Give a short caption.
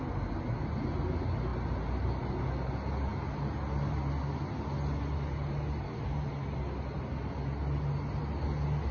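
KiHa 261 series diesel multiple unit rolling past, its diesel engines running with a steady low hum over continuous wheel-and-rail noise.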